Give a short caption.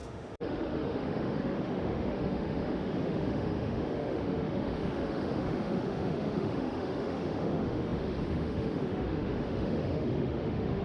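Steady rushing noise of a fast river's water, mixed with wind on the microphone.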